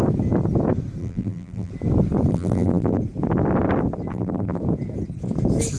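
Wind buffeting the microphone: an uneven low rumble that swells and falls, easing briefly about one and a half seconds in.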